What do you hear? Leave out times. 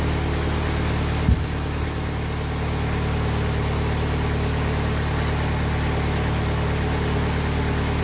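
TimberKing 2020 portable sawmill's engine running steadily at idle, not cutting.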